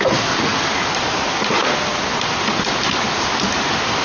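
A few faint, sharp clicks and light taps over a low steady hiss, the stronger click a little under two seconds in.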